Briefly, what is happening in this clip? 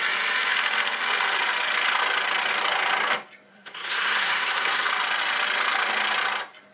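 A half-inch bowl gouge cuts into a wet green cherry bowl spinning on a wood lathe, hollowing out the inside.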